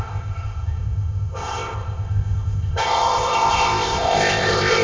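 Norfolk Southern diesel locomotive's multi-chime air horn sounding for a grade crossing: the end of one blast just after the start, a short blast about one and a half seconds in, then a long, louder blast from about three seconds in. Under it runs the steady low rumble of the locomotive's diesel engine. This short-then-long pattern is the close of the standard crossing signal.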